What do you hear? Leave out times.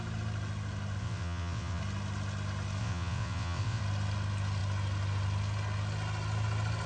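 Farmall Cub tractor's small four-cylinder flathead engine running steadily under load, driving a sickle bar mower whose knife is cutting the pond-bank grass, with a mechanical clatter over the engine.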